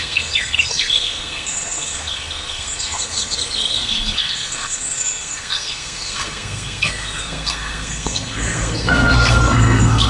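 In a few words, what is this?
bird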